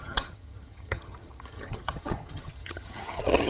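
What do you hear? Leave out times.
Close-miked chewing and wet mouth sounds of someone eating braised pork belly over rice, with many small clicks and smacks.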